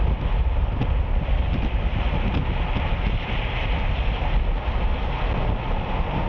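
Loud, steady rushing wind and road noise from a car driving fast through a storm, with a deep rumble underneath.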